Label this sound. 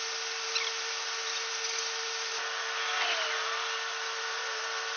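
machine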